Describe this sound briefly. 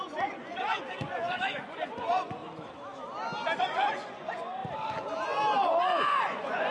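Players and a small crowd shouting during a floodlit football match, with an occasional thud of the ball.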